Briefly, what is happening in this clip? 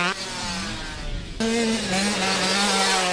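Dirt bike engines revving on a motocross track, the pitch rising and falling over and over with throttle changes, over a steadier engine drone.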